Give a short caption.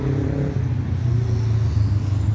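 Road traffic on a city avenue: cars and motorcycles passing.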